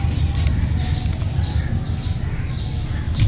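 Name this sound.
candy wrapper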